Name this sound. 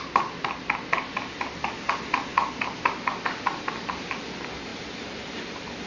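footsteps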